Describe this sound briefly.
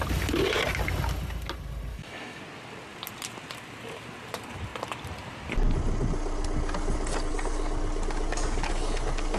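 A car tyre crushing objects in a run of short clips.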